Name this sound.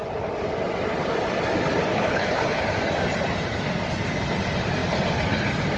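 freight train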